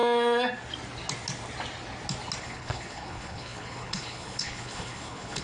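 A man's unaccompanied sung note, held steady, cuts off just under half a second in. After it, a faint low hum continues, with sharp clicks in pairs about every second and a half.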